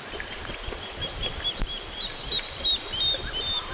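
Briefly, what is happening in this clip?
Night waterhole ambience.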